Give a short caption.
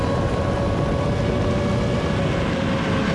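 5-inch FPV quadcopter's motors and three-blade props running at a steady cruise: one sustained whine that edges slightly up in pitch, over a rush of wind noise.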